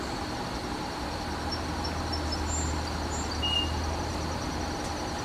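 Outdoor ambience of steady insect trilling, with a few faint high bird chirps in the middle. A low rumble swells in about half a second in and fades near the end.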